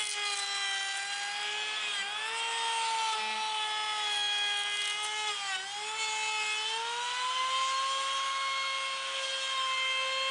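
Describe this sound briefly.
Trim router running at full speed as it cuts a full-depth rabbet around the inside of a wooden cabinet door frame.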